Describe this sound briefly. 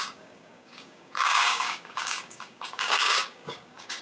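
Irregular clicks, crunching and short rustling noises close to the microphone.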